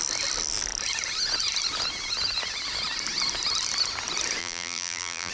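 Steady rain pattering on the lake surface, a dense fizz of small drops.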